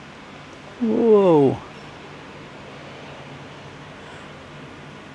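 A man's voice gives one short drawn-out exclamation about a second in, rising and then falling in pitch, over a faint steady outdoor background.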